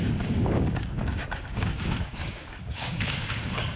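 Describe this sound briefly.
Quick footsteps of a player running on a concrete floor, a dense series of knocks with gear rattling and a low rumble on the body-worn camera.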